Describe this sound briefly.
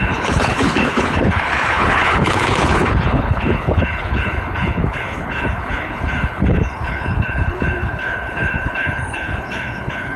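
Railroad grade-crossing warning bell ringing steadily while the gates come down.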